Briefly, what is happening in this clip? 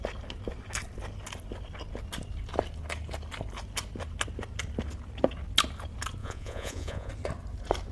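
A person chewing mouthfuls of rice and curry eaten by hand, with many short wet mouth clicks and smacks and some crunchy bites.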